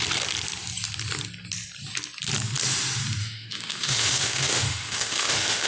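Clear plastic wrapping crinkling and rustling as it is handled and pulled off a rifle scope, in several bursts with short pauses about one and a half and three and a half seconds in.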